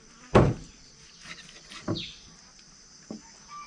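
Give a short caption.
Large knife chopping raw chicken on a wooden chopping block.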